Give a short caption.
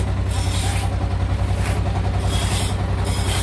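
Long two-man hand saw ripping lengthwise through a teak slab.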